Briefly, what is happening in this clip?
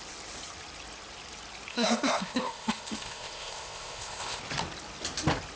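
Knuckles knocking on a wooden door.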